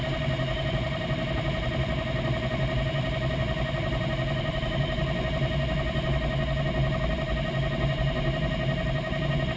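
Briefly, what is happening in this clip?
Airflow noise inside the cockpit of a Grob Astir glider climbing on a winch launch: a steady rush and low hum with a constant high tone running through it.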